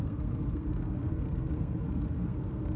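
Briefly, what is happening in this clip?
Steady low rumble of a Boeing 757-232's engines and airflow, heard inside the passenger cabin.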